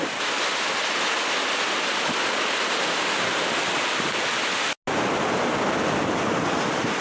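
Breaking ocean surf mixed with wind blowing on the microphone, an even, steady rush. The sound drops out for a split second about four and a half seconds in.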